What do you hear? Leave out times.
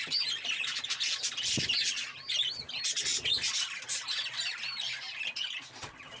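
A large flock of budgerigars chattering and warbling continuously, a busy, high-pitched mix of many overlapping calls.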